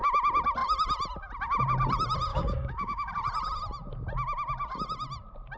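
Common loon giving its tremolo call: repeated phrases of rapid, quavering notes, one after another.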